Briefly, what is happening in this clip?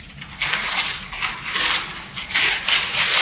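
A cloth rubbing and wiping over houseplant leaves in irregular rustling strokes.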